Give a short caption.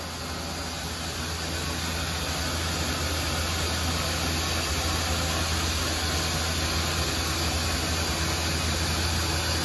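Mazak VCC 5X 20K 5-axis vertical machining center running under power.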